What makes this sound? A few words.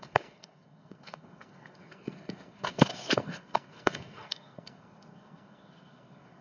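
cricket practice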